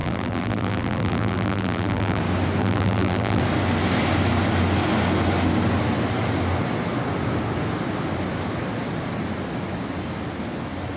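Saemaeul-ho passenger train departing and running past close by: an even rumble of the moving cars with a steady low drone, both loudest about four and a half seconds in as the last car goes by, then fading as the train pulls away.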